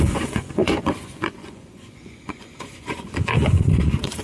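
Hands handling a cardboard toy box: a few sharp taps and knocks about a second in, then soft rustling and scraping of the cardboard near the end.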